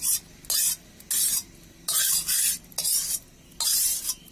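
Metal spatula scraping the inside of a steel kadai to push thick chola-matar ghugni out into a steel bowl: about seven short, rough scrapes, some starting with a sharp metallic click.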